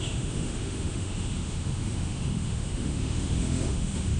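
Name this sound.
crossing bell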